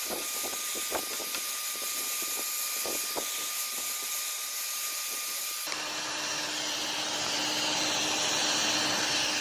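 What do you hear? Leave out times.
Parkside heat gun running, its fan blowing steadily with a thin whine, as it melts a plastic zip tie into a hole in a plastic bumper. A few light clicks come before it starts.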